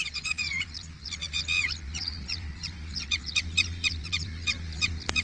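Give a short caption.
Red-wattled lapwings giving volleys of sharp, high, repeated alarm calls. They are mobbing dogs that have come close to their eggs.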